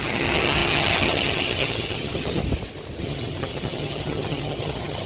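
Wind buffeting the microphone over the steady wash of surf breaking on the beach, with a stronger gust a little before the middle.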